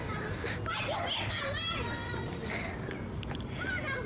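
Children's voices calling and shouting at a distance, too far off for words, loudest between about one and two and a half seconds in, with a few faint sharp clicks.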